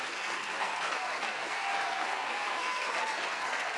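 A crowd applauding at a steady level, with some cheering voices mixed in.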